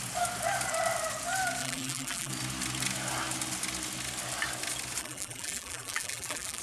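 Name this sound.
rooster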